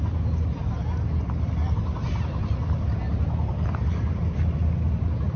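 Steady low rumble of wind buffeting the microphone of a camera carried while walking outdoors, with a brief hummed voice right at the start.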